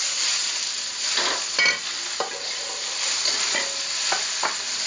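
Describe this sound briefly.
Fried rice with beef and kailan sizzling in a metal wok while a metal spatula stirs and tosses it, with scrapes and knocks of the spatula against the pan.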